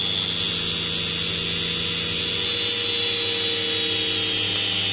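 Pair of small coupled DC motors spinning at speed, a steady motor hum with a high PWM whine from the braking controller. The generator motor is being loaded more and more by regenerative braking as the PWM is turned up, adding drag.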